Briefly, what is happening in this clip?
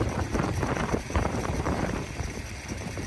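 Cable-hauled Great Orme tramcar running on its rails, a dense rattle of rapid clacks over a low rumble.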